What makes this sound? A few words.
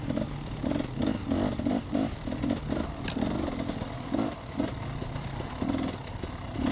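motorcycle engine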